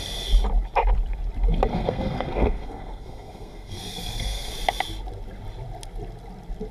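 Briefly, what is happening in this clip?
Scuba regulator breathing heard underwater.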